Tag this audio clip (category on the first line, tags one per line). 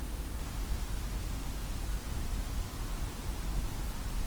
Soundscapes > Nature
field-recording
meadow
soundscape
nature
raspberry-pi
alice-holt-forest
natural-soundscape
phenological-recording